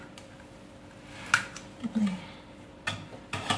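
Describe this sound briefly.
A few scattered light clicks and taps against a stainless steel pot as an egg is cracked into the milk mixture.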